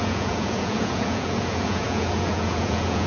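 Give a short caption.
Steady low hum and even hiss of building ventilation, unchanging throughout.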